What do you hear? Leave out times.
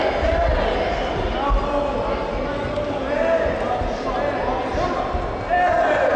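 Dull thuds of blows and footwork in a Muay Thai bout.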